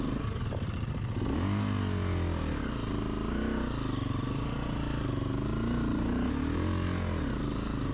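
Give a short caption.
KTM enduro dirt bike engine running.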